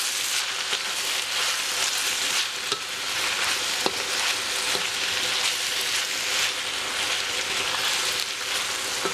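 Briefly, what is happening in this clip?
Napa cabbage, meatballs and bean sprouts sizzling as they stir-fry in a metal wok, tossed by a spatula, with scattered clicks and scrapes of the spatula against the pan.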